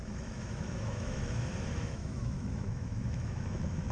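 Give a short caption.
Road traffic heard from a moving bicycle, with steady wind rumble on the camera's microphone.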